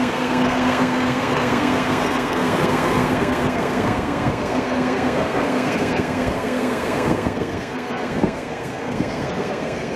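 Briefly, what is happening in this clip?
Madrid Metro train pulling out of the station into the tunnel.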